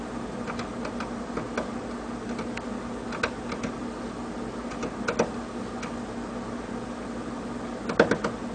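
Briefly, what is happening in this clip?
Downy woodpecker pecking at a mud-dauber nest to get at the larvae: irregular bursts of sharp taps.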